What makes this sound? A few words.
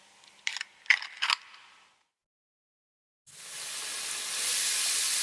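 frying pan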